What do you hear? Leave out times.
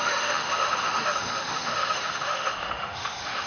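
A Turin DF64 espresso grinder fitted with Gorilla Gear burrs grinds a dose of coffee beans. A few light clicks and knocks come first.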